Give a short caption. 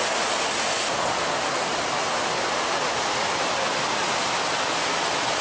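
Steady rushing of falling water.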